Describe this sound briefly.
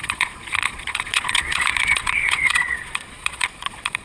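A GoPro camera and its mount on a flying kite's line rattling and buzzing as they swing in the wind, in uneven bursts of rapid clicks.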